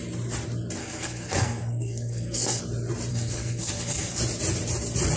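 Kitchen knife cutting through a head of cabbage on a countertop: a sharp knock about a second in, then a run of short sawing strokes through the leaves, loudest near the end.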